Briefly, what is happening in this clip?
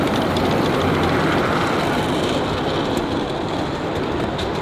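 10¼-inch gauge miniature steam train, locomotive and passenger carriages, running along the track with a steady rumble.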